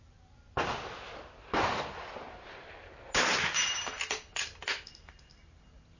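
.22LR bolt-action rifle firing: two shots about a second apart, then a louder third shot about a second and a half later. A quick string of sharp clicks and a faint metallic ringing follow.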